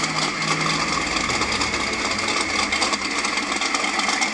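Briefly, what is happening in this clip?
The Dodge Ram SRT-10's 8.3-litre V10, built for nitrous, idling steadily. It comes through a small microphone with almost no bass.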